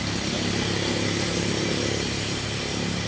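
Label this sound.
vehicle engine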